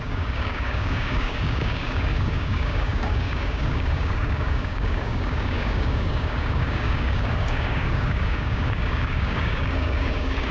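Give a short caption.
Wind buffeting a handlebar-mounted action camera's microphone, with the tyres of a moving mountain bike rolling on a dirt road underneath.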